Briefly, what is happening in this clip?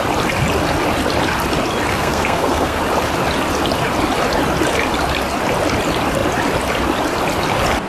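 Steady rushing water, edited in blocks.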